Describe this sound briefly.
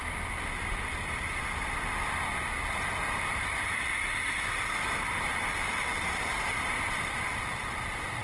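Steady rushing of wind and tyre noise on the microphone of a camera riding along on a bicycle, over the hum of city traffic.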